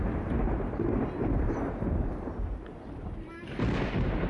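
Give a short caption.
Two thunderclaps.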